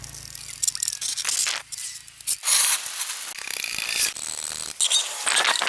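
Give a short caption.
Metal clinks, knocks and rattles from hand work on a car's exhaust pipes and fittings underneath the car, with two longer stretches of harsh scraping noise.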